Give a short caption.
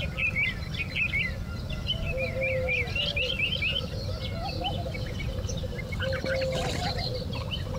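Wild birds chirping and calling.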